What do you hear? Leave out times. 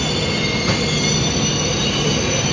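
Train rolling slowly, heard from on board: a steady rumble of the wheels on the track with high squealing tones from the wheels on the rails.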